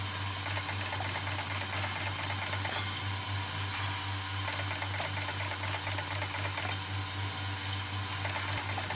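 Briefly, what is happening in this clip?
Automatic commutator-making machine running.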